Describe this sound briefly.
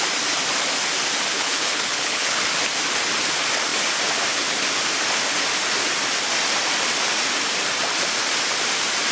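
Small rock waterfall's water pouring down in a steady, even rush.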